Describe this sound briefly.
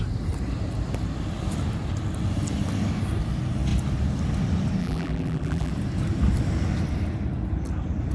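Outdoor street ambience.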